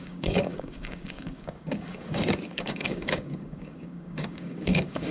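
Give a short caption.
Pliers working bare copper ground wires, twisting them together into a pigtail: scattered metallic clicks, ticks and scrapes of the tool jaws and the wire.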